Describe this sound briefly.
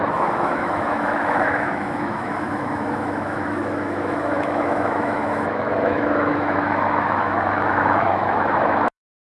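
HM Coastguard search-and-rescue helicopter flying overhead.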